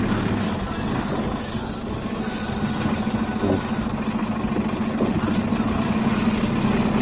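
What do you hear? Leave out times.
Mercedes-Benz Unimog camper truck's diesel engine running steadily with a low hum as the truck crawls over muddy, rocky ground.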